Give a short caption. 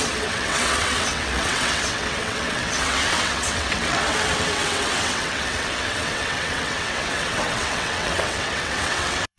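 Factory assembly-line noise: a steady mechanical din with scattered sharp clicks from automatic screwdriving robots and their fixtures.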